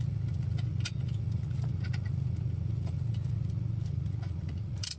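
Mitsubishi Lancer Evolution X MR's turbocharged 2.0-litre four-cylinder engine idling steadily, heard from inside the cabin. Over it come a few light plastic clicks as a phone is pushed into a windshield-mounted cradle, two in the first half and a quick pair near the end.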